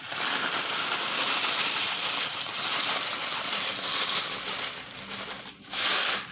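Dry elbow macaroni being poured into a pot of boiling water, the pieces hitting the water steadily for about six seconds, then one short louder burst about six seconds in.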